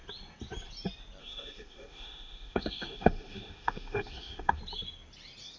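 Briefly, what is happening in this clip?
Many caged European goldfinches chirping and twittering continuously.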